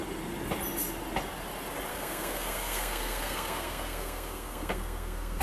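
ScotRail Class 158 diesel multiple unit passing close by, its diesel engine running with a steady low rumble. Its wheels click sharply over rail joints a few times, and there is a brief high-pitched squeal near the end.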